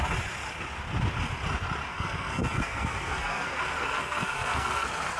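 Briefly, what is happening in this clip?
A vehicle engine running steadily beside a road.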